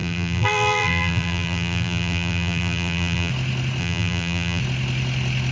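Ford pickup truck's engine running with a steady hum; a single short horn toot sounds just under a second in.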